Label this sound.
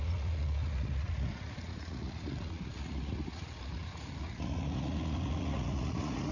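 tractor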